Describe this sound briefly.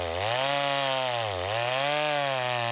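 Stihl MS 290 two-stroke chainsaw idling.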